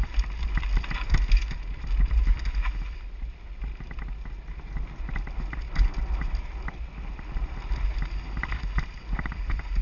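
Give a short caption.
Mountain bike ridden down a rocky singletrack: wind buffets the camera microphone in a constant low rumble, and the bike rattles and clacks as it jolts over stones and roots.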